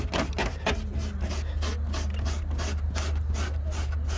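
Rubber-bladed Lilly Brush pet-hair remover scrubbed quickly back and forth over car carpet, about four or five strokes a second, over a steady low hum. The strokes are pulling dog hair out of the carpet pile.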